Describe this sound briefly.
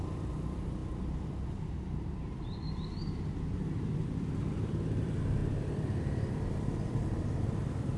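A steady low engine rumble, like a motor vehicle running, throughout.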